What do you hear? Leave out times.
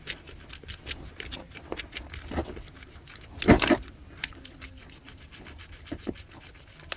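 Guinea pigs chewing carrot, a steady scatter of small crisp crunches.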